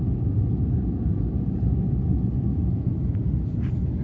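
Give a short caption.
Steady low rumble of an Airbus A350's Rolls-Royce Trent XWB engines and airflow, heard inside the passenger cabin, with a faint steady hum on top.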